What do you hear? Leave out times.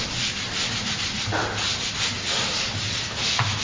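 A whiteboard eraser wiping marker writing off a whiteboard in repeated quick strokes, faint.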